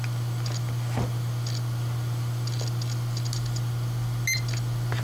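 Handheld barcode scanner beeping twice, about four and a half seconds apart, each short beep marking a good read of a textbook barcode. A steady low electrical hum and a few faint ticks lie under it.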